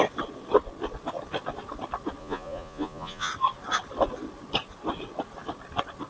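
Close-up chewing of a strawberry bitten off a skewer: a steady run of irregular wet clicks and smacks from the mouth.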